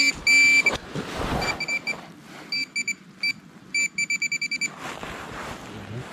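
Handheld metal-detecting pinpointer beeping as it is worked through freshly dug soil to find a lost target. It gives two longer beeps, then short clusters of beeps, then a rapid pulse of about eight beeps a second about halfway through, the sign that it is right on the metal. Soil rustles and scrapes between the beeps.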